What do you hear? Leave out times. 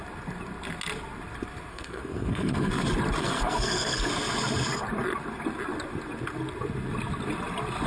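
Scuba diver's regulator breathing underwater: a hissing inhale.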